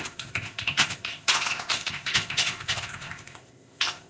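Typing on a computer keyboard: a few separate keystrokes, then a fast run of them in the middle, and a single key near the end.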